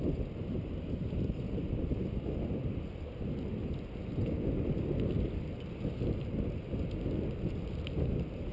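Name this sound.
bicycle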